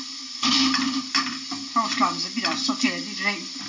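Grated carrots frying faintly in oil in a pan, with one sharp knock a little under a second in; low talking runs through.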